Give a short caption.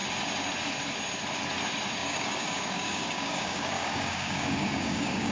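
Eurocopter AS350 helicopter running on the pad with its main rotor turning: a steady turbine whine over the rotor's low rumble.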